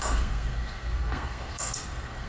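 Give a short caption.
About ten sharp clicks and taps at uneven intervals, like small hard parts and tools being handled, over a faint low hum.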